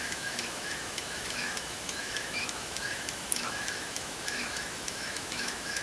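Pin-pallet (Roskopf-type) escapement of a bare mechanical alarm-clock movement ticking steadily, a few ticks a second.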